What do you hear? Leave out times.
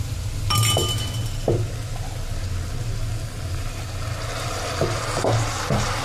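Rice pouring into a pressure cooker onto hot fried vegetables, which keep sizzling in the oil. A metal spoon spreads the rice, clinking and scraping against the cooker several times.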